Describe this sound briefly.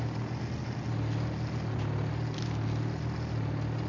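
RC scale crawler trucks climbing over sandy rocks, heard as a steady, engine-like low drone that shifts pitch in steps.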